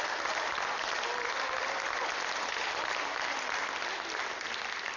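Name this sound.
applause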